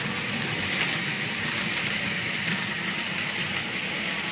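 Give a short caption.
Model freight train rolling along the layout's track: a steady rattle of metal wheels on rail, broken by a few sharp clicks.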